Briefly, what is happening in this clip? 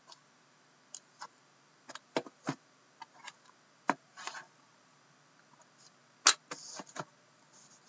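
Shrink-wrapped cardboard card boxes being handled and set down on a table: scattered taps and knocks.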